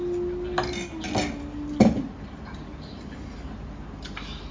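Metal fork and spoon clinking and scraping against ceramic plates, a few sharp clinks in the first two and a half seconds and one more near the end. A held low hum that steps down in pitch runs under the first two seconds.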